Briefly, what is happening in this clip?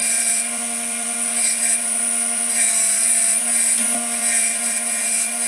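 Bench grinder with a wire wheel running with a steady motor hum, its wire bristles scratching against a small metal washer in repeated short passes to strip rust.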